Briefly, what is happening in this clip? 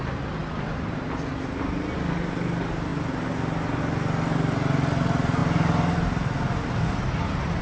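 Street traffic passing steadily.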